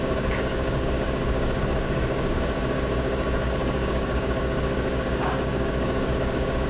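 A steady hum made of several held tones over a low rumble, unchanging throughout.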